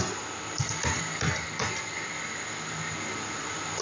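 Computer keyboard being typed on slowly, key by key: about six sharp clicks in the first two seconds, a pause, then one more near the end.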